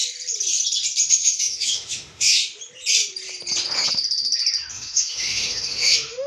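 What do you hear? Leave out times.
A flock of lovebirds (Agapornis) chattering, a dense, continuous shrill twittering that swells in louder bursts.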